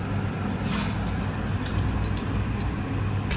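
Vehicle noise: a steady low engine-and-road hum, with a few short hisses over it.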